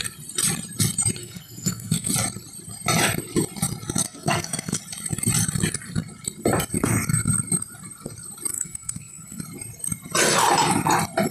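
Spatula stirring and turning rice noodles and vegetables in a pan, with irregular scrapes and soft clinks against the pan and one sharper clink a bit past halfway.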